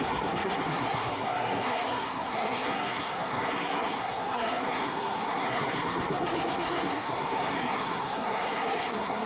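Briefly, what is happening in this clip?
Level-crossing warning bell ringing in steady pulses.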